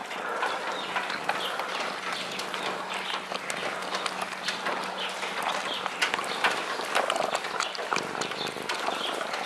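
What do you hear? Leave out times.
Cat eating wet food from a plastic tub: a continuous run of small, irregular chewing clicks and smacks.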